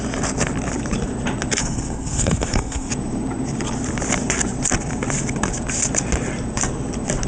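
Plastic binder pages holding trading cards being handled, with light crinkling and irregular small clicks and taps that come more often from about two seconds in.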